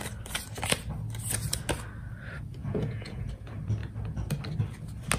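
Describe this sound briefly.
Light Seer's Tarot cards being handled and shuffled by hand: quiet, scattered snaps and slides of the card stock.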